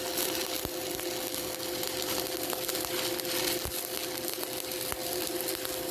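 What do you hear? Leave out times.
Shielded metal arc (stick) welding arc, run on DC electrode-positive, crackling and sizzling steadily with many small pops as a vertical-up bead is laid on a steel test plate. A steady hum sits underneath.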